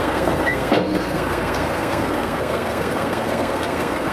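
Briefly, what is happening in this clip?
Engine of a Bucyrus-Erie 15-B cable backhoe running steadily.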